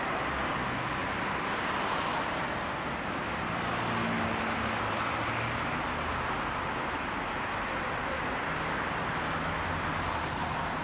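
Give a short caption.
Steady city street traffic noise.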